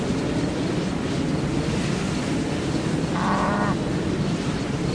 Est. Serra do Cume, Portugal - Windmills
The sound of the windmills, some cows uncomfortable with human presence and some crickets.
Terceira, Açores, Portugal, 25 August